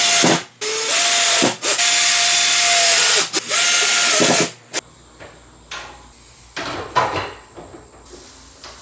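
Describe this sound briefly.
Handheld cordless drill running in several bursts with brief stops, working through the holes of a metal wall bracket.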